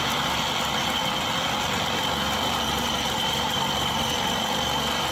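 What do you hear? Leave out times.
Food processor motor running steadily with a faint whine, blending a spinach and egg mixture into a puree.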